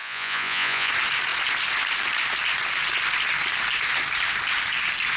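Audience applauding, many hands clapping steadily; the sound starts abruptly right at the beginning.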